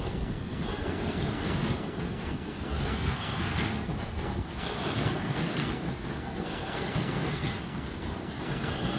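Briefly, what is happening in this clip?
Container flat wagons of a freight train rolling past at speed: a steady rumble of wheels on rails with a regular clickety-clack as the wheelsets run over rail joints.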